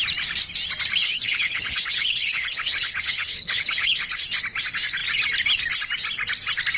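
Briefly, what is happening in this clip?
A loud, dense chorus of many small songbirds chirping and trilling over one another without pause: a mixed 'burung ribut' bird-lure (suara pikat) recording, meant to draw wild birds in.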